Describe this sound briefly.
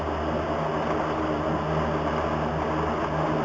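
Hamburg U-Bahn DT3-E train heard from just behind the driver's cab.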